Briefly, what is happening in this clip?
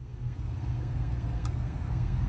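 Steady low rumble of a car on the move, heard from inside the cabin.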